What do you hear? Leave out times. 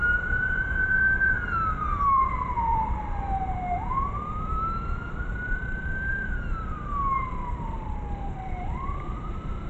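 Emergency vehicle siren in slow wail mode.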